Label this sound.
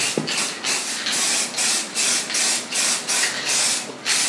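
spray can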